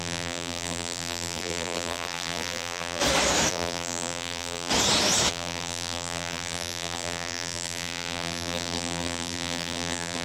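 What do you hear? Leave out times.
Electric radio-controlled touring cars, a Serpent X20 FWD among them, racing together: their motors whine in many overlapping high pitches that rise and fall as the cars accelerate and brake through the corners.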